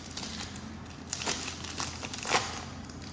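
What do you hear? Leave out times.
A foil Pokémon TCG Evolving Skies booster pack being torn open, its wrapper crinkling as the cards are pulled out, with several sharp crackles.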